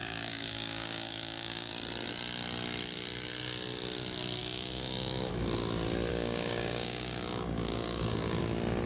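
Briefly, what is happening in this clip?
Off-road vehicles' engines running in a mud bog.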